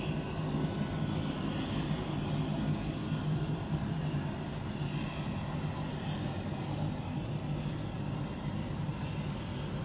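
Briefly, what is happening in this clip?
Bell 429 GlobalRanger helicopter running on the ground.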